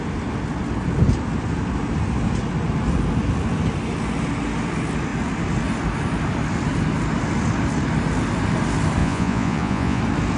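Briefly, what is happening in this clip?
Rice combine harvester running steadily at work, its engine and threshing machinery giving a dense, continuous mechanical drone.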